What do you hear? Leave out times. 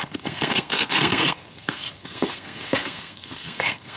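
Scissors cutting and slitting the paper tape on a cardboard box: irregular snips and blade scrapes against paper and cardboard.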